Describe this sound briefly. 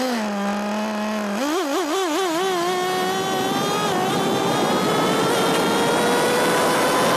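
Small two-stroke nitro (glow-fuel) engine of an RC car, heard close up from a camera mounted on the chassis. It is revved up and down with quick throttle blips and settles to a steady low idle in places.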